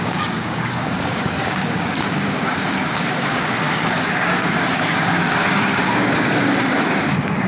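A car driving past on a wet street: the hiss of its tyres on the wet road builds over several seconds and drops away shortly before the end.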